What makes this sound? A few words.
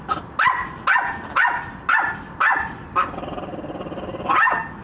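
parrot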